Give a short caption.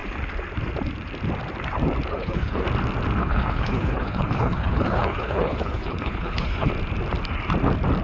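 Mountain bike descending a wet, muddy gravel trail: wind buffeting the action-camera microphone, tyres rolling through wet dirt, and the bike knocking and rattling over bumps.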